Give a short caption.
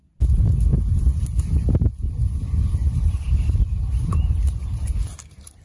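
Wind buffeting the microphone.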